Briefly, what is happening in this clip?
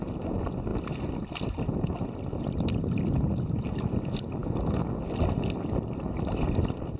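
Wind buffeting the microphone of a camera on a kayak's bow, a loud steady rumble, with small slaps and splashes of choppy water against the hull throughout.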